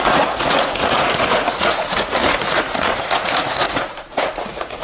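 Grey packing paper crinkling and rustling in quick irregular crackles as it is wrapped around a glass candle to pad it, easing off near the end.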